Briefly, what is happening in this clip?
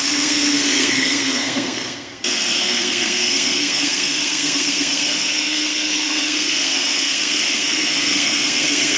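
Handheld cordless drill running against the metal frame of a chalkboard cabinet.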